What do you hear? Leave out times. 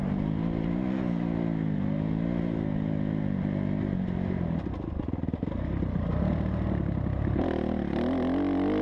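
Dirt bike engine heard close up from the racing bike itself, revving up and falling back again and again under throttle and gear changes.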